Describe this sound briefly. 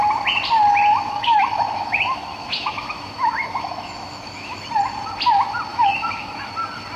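Birds calling: short, sharp chirps repeating throughout.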